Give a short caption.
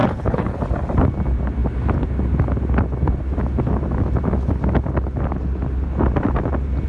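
Wind buffeting the microphone in irregular gusts, over a steady low rumble from the vehicle ferry's engines.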